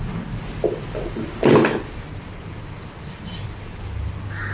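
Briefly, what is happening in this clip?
Handling clicks and knocks from working a spark-plug cap and its metal spring off an ignition lead.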